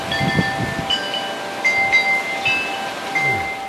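Wind chimes ringing, metal tones struck at irregular moments and overlapping as they ring on, over a soft hiss of wind.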